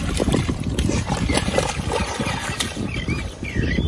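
A puppy's front paws digging fast in wet pluff mud, a quick irregular run of wet slaps and splatters. Near the end come a few faint high, wavering squeaks.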